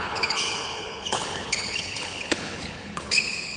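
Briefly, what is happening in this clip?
Badminton rally: rackets striking the shuttlecock in sharp cracks, with many short, high squeaks from the players' court shoes on the wooden floor.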